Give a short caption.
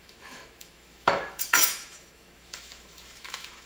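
A spoon knocking, clinking and scraping against containers while stirring cut fruit in juice. There are scattered knocks.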